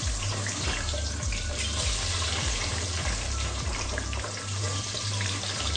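Frozen French fries deep-frying in a pot of oil at about 207 °C, the oil sizzling and bubbling hard in a dense, steady hiss full of fine crackles.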